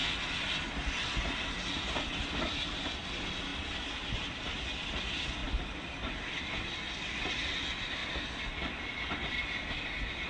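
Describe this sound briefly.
Double-headed steam train, L&YR locomotives 51456 and 52322 hauling a rake of coaches, running past, with the coach wheels clattering over the rail joints. The sound grows steadily fainter as the train draws away.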